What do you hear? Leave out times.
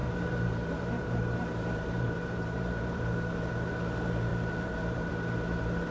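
Motor catamaran's engines running steadily under way: an even hum with a higher whine over the rush of the boat's wake water.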